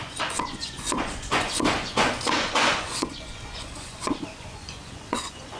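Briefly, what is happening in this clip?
Steel cleaver chopping on a round wooden chopping block.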